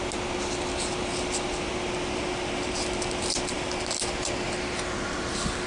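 Scissors cutting a tag off an electrical cord: one sharp snip near the start, then a quick cluster of about five snips around the middle, over a faint steady hum.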